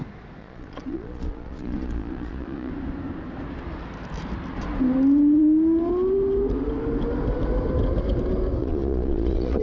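Road traffic: a car's engine note rising steadily in pitch from about halfway through as it speeds up, then dropping near the end, over a low rumble.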